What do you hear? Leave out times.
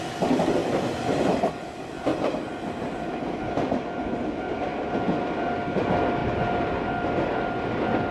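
Nishitetsu 3000 series five-car electric train pulling away and accelerating past: an electric motor whine rising in pitch and wheel clatter over rail joints that quickens. It is loudest as the cars pass.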